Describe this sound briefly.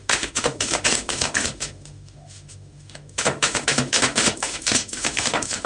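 A tarot deck being shuffled by hand: two runs of quick, dense card clicks.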